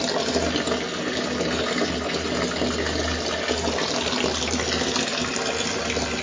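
Steady stream of filtered water pouring from the PVC-pipe filter outlet into a drum, a continuous running and splashing, with a low hum underneath.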